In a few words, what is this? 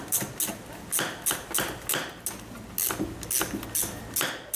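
ratchet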